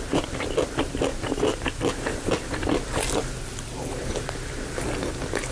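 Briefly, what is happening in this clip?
Close-miked chewing of crunchy food.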